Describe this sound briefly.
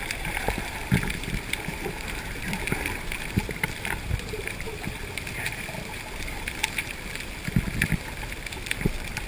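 Underwater sound picked up through a camera housing on a reef dive.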